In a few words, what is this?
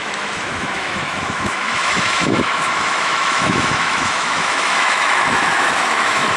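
wind noise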